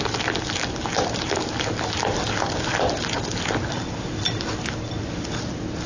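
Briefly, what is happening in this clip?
A kitchen utensil tapping and scraping against a mixing bowl as batter is stirred by hand.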